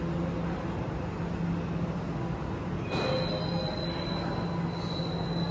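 Metro train standing at the platform, its onboard equipment humming steadily. About three seconds in, a high, steady door-closing warning tone starts and sounds for about three seconds as the train doors and platform screen doors close.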